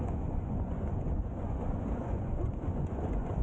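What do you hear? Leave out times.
Off-road enduro motorbike engine running while being ridden, picked up by a camera on the bike or rider, under steady low wind and riding noise.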